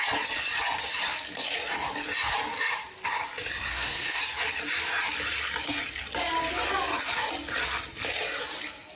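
Metal spoon stirring popcorn kernels in hot ghee in a steel pot, scraping and knocking against the pan over a steady sizzle.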